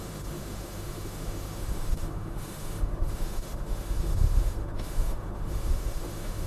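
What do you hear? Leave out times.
A low, steady electrical hum with a faint hiss underneath: the recording's background tone, with no distinct events.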